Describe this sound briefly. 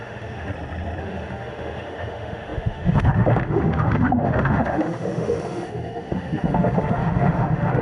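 Scuba diver breathing through a regulator, heard underwater.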